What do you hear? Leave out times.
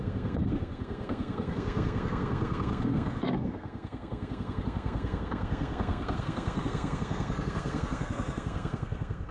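Small engine of a motorized rail cart running steadily along the track.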